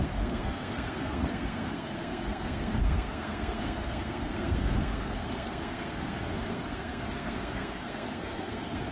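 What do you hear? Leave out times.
Water rushing and churning out of a concrete dam spillway, a steady wash of noise.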